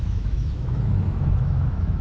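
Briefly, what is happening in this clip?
Steady low rumble of outdoor background noise.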